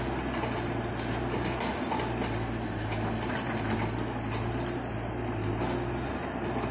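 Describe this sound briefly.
Diesel engines of tracked excavators running steadily, with a few sharp metallic clanks from the working machines.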